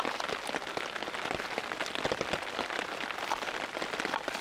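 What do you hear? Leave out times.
Steady rain pattering, with scattered sharp ticks and taps, among them a knife cutting green bell pepper against a wooden plate.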